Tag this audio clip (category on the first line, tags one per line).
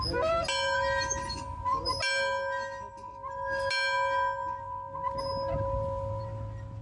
Sound effects > Objects / House appliances
hung
ring
rope